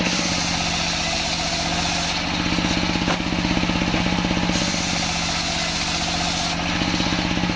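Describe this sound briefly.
Large circular saw bench driven by a stationary diesel engine, running steadily while its blade rips a kantil-wood log lengthwise.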